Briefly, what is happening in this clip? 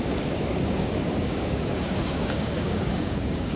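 Rough storm waves breaking on the shore.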